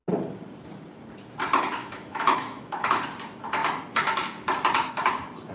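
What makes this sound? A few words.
spoon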